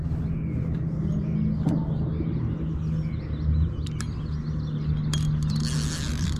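Birds singing faintly outdoors over a steady low hum, with a few sharp clicks.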